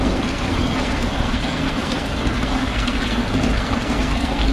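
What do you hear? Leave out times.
Steady running water with a constant low rumble underneath.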